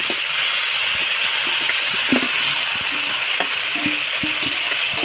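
Flat bean pieces sizzling as they fry in hot mustard oil and masala in a kadhai, a steady hiss. A spatula knocks and scrapes against the pan now and then as they are stirred.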